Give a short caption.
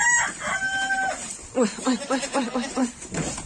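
Goats jostling through a wooden barn pen, with knocks and clatters against the boards and a few short bleats.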